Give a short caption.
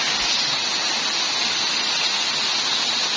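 Small waterfall, with a low flow in dry weather, pouring steadily into a rocky pool: a continuous, even splashing hiss.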